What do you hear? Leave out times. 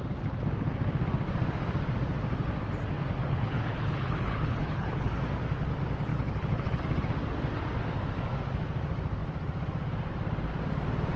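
Honda automatic scooter's engine running with a steady low hum as it creeps along in slow traffic, mixed with the engines and road noise of surrounding motorbikes and cars.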